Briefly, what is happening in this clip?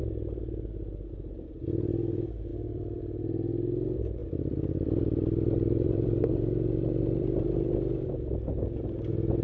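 Honda NC700's 670 cc parallel-twin engine running on an off-road ride.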